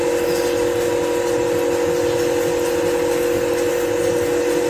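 A steady two-tone hum with a low rumble underneath, unchanging throughout.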